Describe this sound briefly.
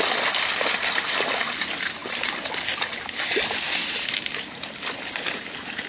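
Golden retrievers wading through a shallow, muddy creek, water sloshing and splashing under their legs.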